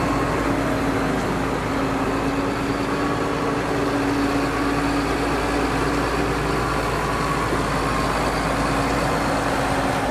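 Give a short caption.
Giant four-axle trailed feed mixer wagon going past, pulled by a tractor: steady heavy engine and driveline running with a constant whine over a deep rumble.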